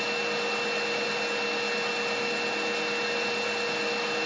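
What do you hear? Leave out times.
HF receiver audio tuned to the 40-metre band near 7.0418 MHz: a steady hiss with continuous whistling tones, one low and one high-pitched, from a steady unidentified signal being monitored.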